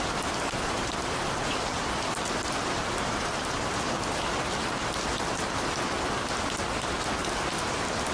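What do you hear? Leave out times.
Steady rain: an even hiss with many small, sharp drop ticks scattered through it.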